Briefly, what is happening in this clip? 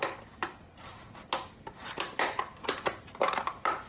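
Plastic mascarpone tub being opened by hand.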